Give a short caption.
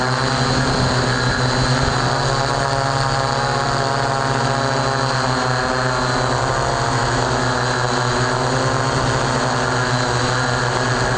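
Multirotor quadcopter's electric motors and propellers droning steadily from the onboard camera, several pitched hums stacked together and wavering slightly in pitch.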